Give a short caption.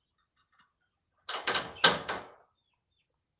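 Sheet-metal nesting box panels knocking and rattling as they are handled and fitted together.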